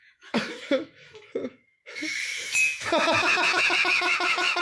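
Small electric motor and rotor blades of a toy RC helicopter spinning up about two seconds in with a high whine, then running loud with a steady buzz and a rapid, even chop from the blades.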